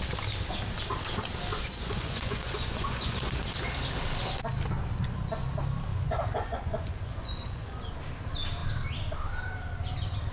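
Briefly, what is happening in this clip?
River mussels grilling in their shells over an open fire: a steady sizzle with crackling pops as the juices bubble.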